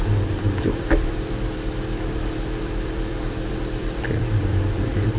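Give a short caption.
Steady hum of a computer and room noise, with a few sharp mouse clicks while clips are dragged along an editing timeline.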